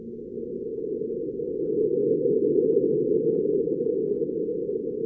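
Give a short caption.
Sonified seismometer signal from NASA's InSight lander of a likely marsquake.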